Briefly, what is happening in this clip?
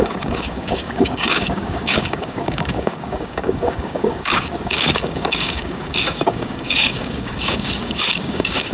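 Plastic snow brush and ice scraper scraping packed snow off a car's windshield.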